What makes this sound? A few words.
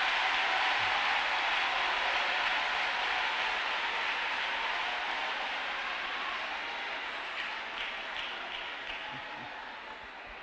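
crowd applause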